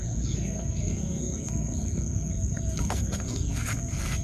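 Birds calling with falling whistled notes over a steady high insect drone, with low water sloshing as a trammel net is pulled in by hand from a wooden canoe. A sharp click about three seconds in.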